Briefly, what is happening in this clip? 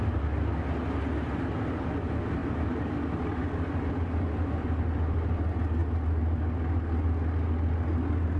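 Narrow-gauge diesel locomotive running steadily close by: a deep, even engine drone with the rumble of the moving train around it.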